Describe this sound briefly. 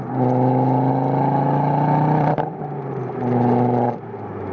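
Ford Focus RS exhaust, on a Stage 1 tune, accelerating hard through the gears.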